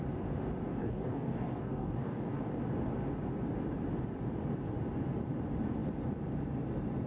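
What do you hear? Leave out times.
Airbus A319 cabin noise heard from a window seat during the descent on approach: a steady low rumble of engine and rushing air, with a faint hum running through it.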